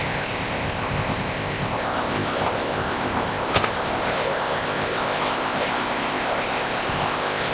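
Mountain stream flowing over rocks: a steady hiss of running water, with a single sharp tap about three and a half seconds in.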